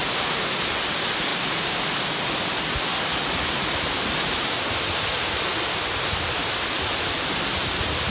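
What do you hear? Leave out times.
Lower Calf Creek Falls, a tall waterfall, pouring steadily down a cliff into its plunge pool: an even, unbroken hiss of falling water.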